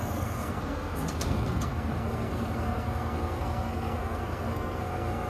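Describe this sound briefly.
Rollback tow truck's engine running steadily as the truck pulls the box-truck box off its bed.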